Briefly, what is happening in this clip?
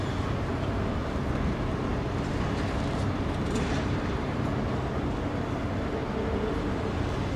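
Alstom Citadis low-floor tram waiting at a stop with a steady hum over street noise.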